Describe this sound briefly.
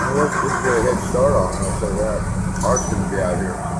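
A steady low mechanical drone.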